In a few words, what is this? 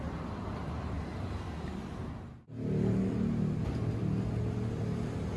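traffic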